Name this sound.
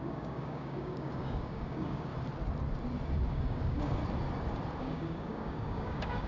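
traffic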